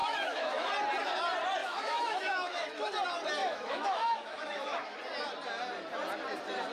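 Dense crowd chatter: many people talking and calling out over one another at once.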